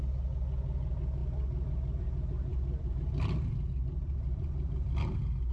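Pontiac Fiero's swapped-in Cadillac 4.9 V8 idling steadily with a nice rumble just after starting. A few short sharp noises sound over it a little past halfway and near the end.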